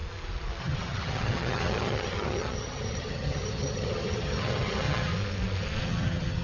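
Quadcopter drone's electric motors and propellers buzzing overhead in flight, the pitch wavering up and down as it manoeuvres, over a low rumble.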